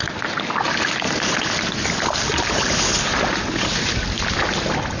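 Water splashing and sloshing in shallow muddy water, with many scattered small clicks and crackles; the splashing swells to its loudest about three seconds in.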